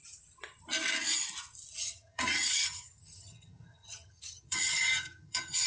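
A metal spatula scraping and rubbing across a hot iron dosa pan in several separate strokes, working the pan clean and spreading oil before the next dosa is poured.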